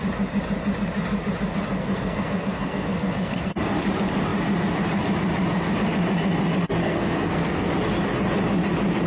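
Diesel locomotive's engine running steadily, a loud low throb with noise spread above it. There are two brief dropouts, about three and a half and six and a half seconds in.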